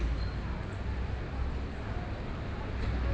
Erling Rd., Xiaogang Dist. - on the Road
Traffic Sound, Traditional Market